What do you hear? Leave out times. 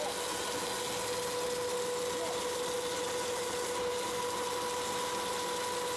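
Machinery of a textured soy protein extrusion line running: a steady, loud mechanical hum with a constant mid-pitched whine from the motors.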